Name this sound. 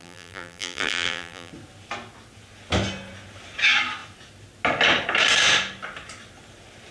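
table saw setup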